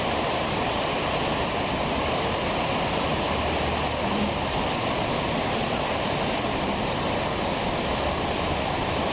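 Steady, loud rush of the flooded Delaware River's fast-moving water.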